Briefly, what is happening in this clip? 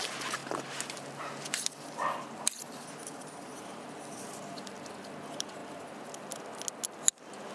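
Scattered metallic clinks and knocks of camp gear being handled.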